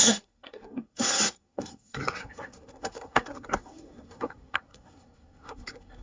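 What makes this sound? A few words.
cordless drill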